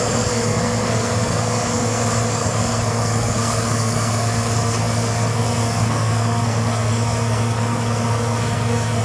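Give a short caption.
Claas Tucano combine harvester running at working speed as it harvests rapeseed: a loud, steady engine drone with a hum of threshing machinery.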